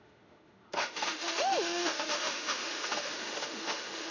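Countertop blender switched on high about half a second in, grinding hard chunks of Parmesan cheese: a sudden loud start with a rattle of cheese chunks hitting the jar, then the motor running steadily as the cheese is ground to fine crumbs.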